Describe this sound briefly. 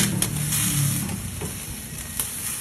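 Chicken wings sizzling on a hot grill grate, a steady hiss, with several sharp clicks of metal tongs against the grate as the wings are turned.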